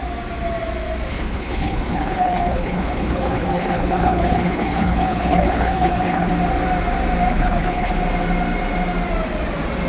Fu Hsing Kang MRT station - Waiting